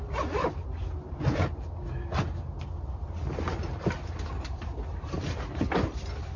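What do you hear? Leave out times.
Things being handled: irregular rustling, clicks and knocks.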